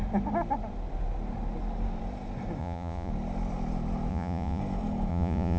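Quad bike engine running at low, unsteady revs with a low rumble, heard from the rider's position. About half a second in, a short sound with a bending pitch rises briefly above it.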